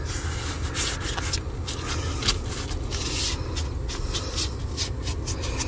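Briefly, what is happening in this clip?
Gloved hand rubbing and pressing a foam speaker baffle into place against the underside of a car's package tray: irregular rustling and scraping with small clicks.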